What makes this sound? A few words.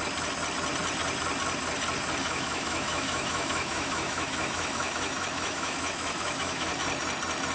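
sewing machine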